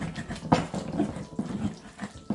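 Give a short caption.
Wooden pestle grinding wet spinach paste in a ridged earthenware asanka bowl: irregular scrapes and soft knocks of wood on clay, with faint squeaks.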